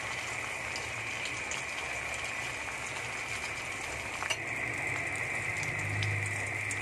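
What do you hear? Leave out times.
Egg and dulong omelette mixture sizzling gently in a little oil in a pan on low heat, a steady fine crackle.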